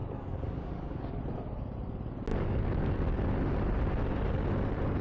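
Wind buffeting and road rumble on the helmet-mounted camera microphone of a moving scooter. About two and a half seconds in, the noise jumps suddenly louder and stays there.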